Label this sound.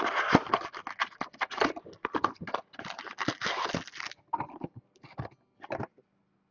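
foil wrapper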